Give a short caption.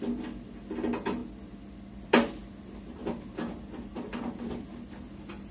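Irregular clicks and knocks of a screwdriver and screws against the sheet-steel side cover of a Dell Inspiron 620 desktop case as the last two cover screws are fitted, over a steady low hum.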